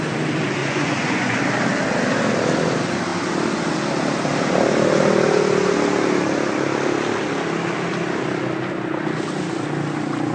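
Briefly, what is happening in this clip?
Floodwater rushing and sloshing along a street, with a motorbike ploughing through it.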